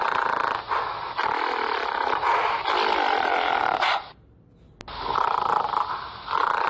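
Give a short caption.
Gorilla giving a run of hoarse roars and grunts in several rough bursts.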